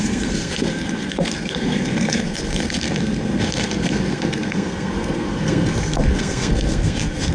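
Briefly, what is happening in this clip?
Plastic food wrapping crinkling, with scattered sharp clicks, as a raw steak is unwrapped and handled.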